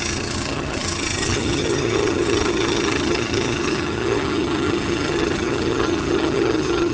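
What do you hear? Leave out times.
A benchtop lathe spins a hand-poured acrylic resin duck-call blank while a hand-held turning tool scrapes it down: a steady motor hum under a rough, uneven scraping hiss.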